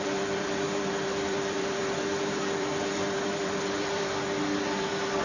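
CNC router's 5.5 kW water-cooled spindle cutting a board, with its dust collector drawing air through the hose. A steady whine over a rushing noise, with a second, lower tone that comes and goes as the cut goes on.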